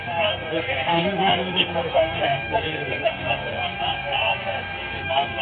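Indistinct voices talking in the background, no words clear, with a faint steady whine underneath.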